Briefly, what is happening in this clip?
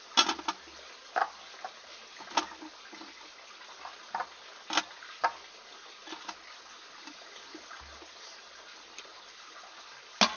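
Knife cutting potato pieces that drop into a stainless-steel steamer basket, giving scattered clinks and knocks over a steady low hiss.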